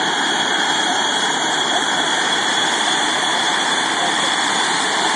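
Blue Angels F/A-18 Hornet's twin turbofan engines running at taxi power as the jet rolls out: steady loud jet noise with a thin high whine.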